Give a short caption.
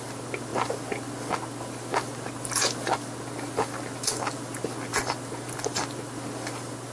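A person chewing and smacking on live octopus.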